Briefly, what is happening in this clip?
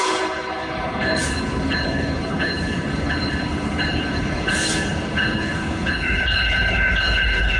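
Canadian Pacific SD70ACU locomotive's air horn blowing for a grade crossing.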